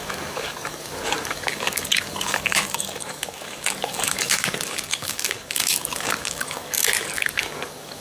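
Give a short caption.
Close-up eating sounds: roasted meat being bitten, crunched and chewed, as many irregular crisp clicks and wet smacks.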